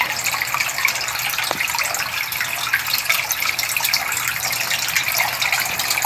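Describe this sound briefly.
Water trickling and splashing steadily into a garden pond, under a faint low steady hum.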